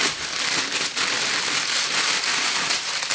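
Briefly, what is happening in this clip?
Clear plastic packaging crinkling and rustling continuously as it is handled and torn open, a dense, loud crackle close to the microphone.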